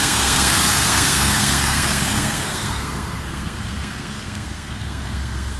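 Toyota Land Cruiser ambulance driving through floodwater close by: a loud hiss of spray thrown up by its wheels over the low run of its engine, dying away after about three seconds as it passes.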